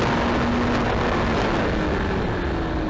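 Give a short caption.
Kawasaki ZX-6R's inline-four engine running at speed under heavy wind rush on the microphone.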